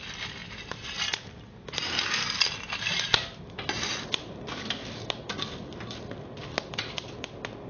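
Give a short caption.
Lumps of forge coal raked and piled over a burning kindling fire.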